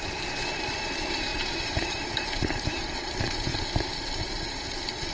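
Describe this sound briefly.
Mountain bike rolling downhill on a gravel forest track, heard from a bike-mounted camera: a steady noise of tyres on gravel and the bike rattling, with a few sharp knocks as it goes over bumps.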